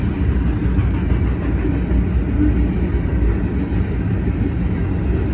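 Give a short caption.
Freight cars of a CSX train rolling past over a grade crossing: a steady low rumble of wheels on rail that eases slightly over time.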